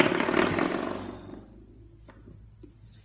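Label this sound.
door stop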